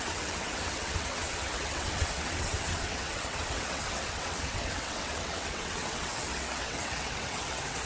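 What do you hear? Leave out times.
Heavy rain falling steadily, a constant even hiss, with a low rumble underneath.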